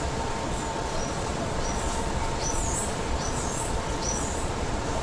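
Several short, high chirps, as of a small bird, over a steady background hiss and a faint hum. There is a soft low bump right at the start.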